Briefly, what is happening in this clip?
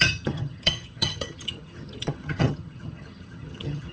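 Metal spoons clinking and scraping on ceramic plates.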